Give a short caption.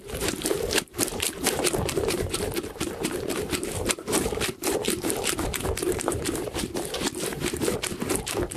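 A rubbery, spiky squishy ball being quickly squeezed, stretched and rubbed in the hands right against a microphone, making a dense, unbroken run of fast scrapes and rubs.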